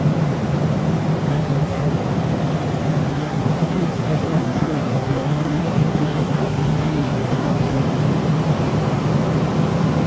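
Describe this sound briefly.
Cars of a slow motorcade passing close by.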